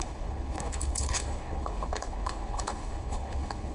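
Small screwdriver turning a screw in a PIR detector's plastic screw-terminal block, giving scattered light clicks and short metal-on-plastic scrapes, with a brief flurry about a second in.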